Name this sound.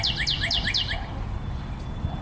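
bird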